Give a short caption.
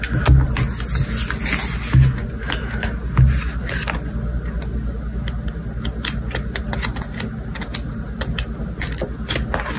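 Paper sticker book being handled: pages turning and sticker sheets rustling.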